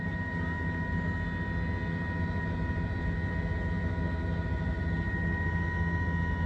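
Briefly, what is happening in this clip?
Helicopter running.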